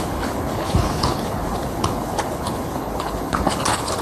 Moabit, Berlin, Germany - Football against the wire
Dad and son play intently without speaking.